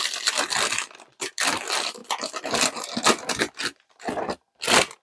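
Plastic inner bag of a cardboard cereal box being pulled open: crinkling and tearing in irregular bursts, with a short pause a second or so in.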